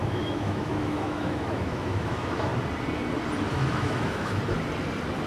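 Moving escalator running with a steady low rumble and hum, among the ambient din of the station, with faint voices in the background.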